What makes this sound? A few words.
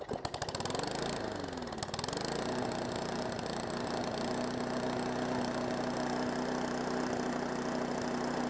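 lawn mower engine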